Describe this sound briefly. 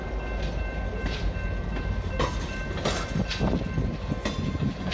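Grand Canyon Railway passenger cars rolling past, their wheels clicking irregularly over the rail joints, over a steady low rumble of wind on the microphone.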